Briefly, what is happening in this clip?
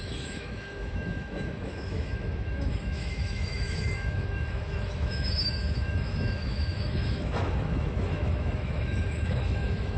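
Autorack freight cars rolling past: a continuous low rumble of wheels on rail with a steady high-pitched squeal over it, and three sharp metallic clanks along the way.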